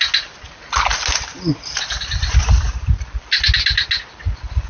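A rapid chattering animal call, a short burst of quick pulses, heard twice, over a steady high-pitched whine; a few sharp clicks about a second in.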